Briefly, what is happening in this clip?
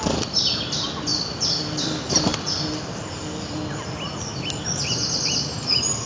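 Several small songbirds singing and chirping in quick high phrases, with a few short soft thumps.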